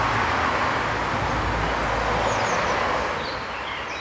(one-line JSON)
{"title": "Litvínov, Česká republika - out of koldům", "date": "2013-05-26 14:25:00", "description": "more infos in czech:", "latitude": "50.61", "longitude": "13.64", "altitude": "383", "timezone": "Europe/Prague"}